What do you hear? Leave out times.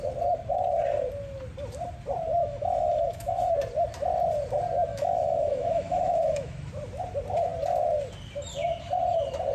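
Spotted dove cooing: runs of low, rounded coos with short pauses between phrases. Faint chirps of small birds sound higher up now and then.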